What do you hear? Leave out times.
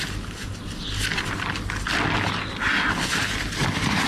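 Lightweight inflatable sleeping mat being handled and inflated: fabric rustling and crinkling, with several short hissing bursts of air.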